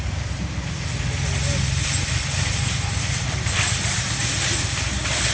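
Steady low rumble of outdoor background noise, with faint voices in the distance.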